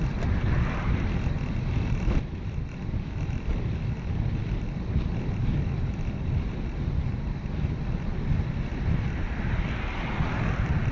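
Wind buffeting the microphone of a camera moving along a road, a steady low rumble that eases slightly about two and a half seconds in. A car goes by about half a second in, and another passes near the end.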